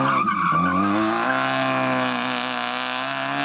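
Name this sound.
car engine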